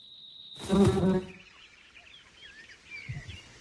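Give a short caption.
A thin high whine.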